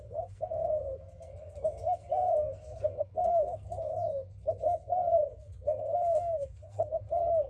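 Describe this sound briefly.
Malaysian-line spotted dove cooing: repeated low coos in several runs, with brief pauses between them.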